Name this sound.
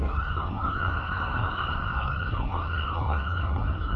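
siren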